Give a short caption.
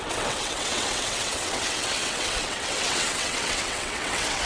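Waves washing steadily on a shore: a constant noisy hiss that swells and eases slightly.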